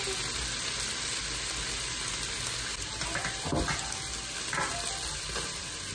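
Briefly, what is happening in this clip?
Chicken sausages sizzling in a stainless steel frying pan, a steady hiss.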